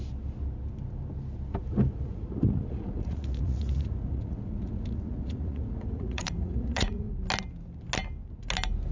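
Steady low hum of the 2005 Ford Explorer Sport Trac's engine and road noise inside the cab, with a couple of knocks early on. Near the end the turn-signal indicator starts clicking at an even pace, a bit under two ticks a second, as the truck turns.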